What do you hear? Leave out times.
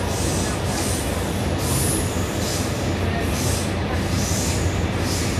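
Stockholm metro train running between stations, heard from inside the carriage: a steady low rumble of wheels on rail.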